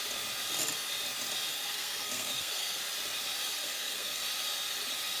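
Electric hand mixer running steadily, its twin wire beaters whipping instant coffee, sugar and hot water in a glass bowl until it turns to foam.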